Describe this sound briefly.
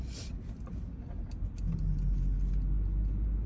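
Steady low road and engine rumble of a car being driven, heard from inside the cabin.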